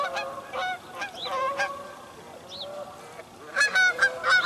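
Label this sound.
goose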